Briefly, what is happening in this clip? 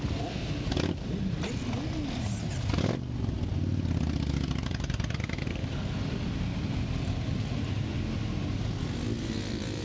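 A slow-moving column of motorcycles riding past, their engines running together in a steady rumble, with the occasional rev rising and falling in pitch.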